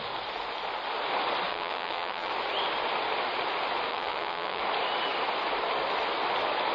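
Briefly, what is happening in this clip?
Audience applauding in an old band-limited radio broadcast recording.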